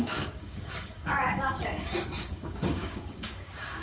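A kick scooter hitting a concrete patio during a flat-ground trick attempt, a sharp clack just after the start, then another knock near three seconds.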